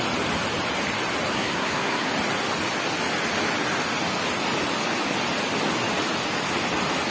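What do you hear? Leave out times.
Heavy rain falling steadily: an even, unbroken hiss with no single drops or rumbles standing out.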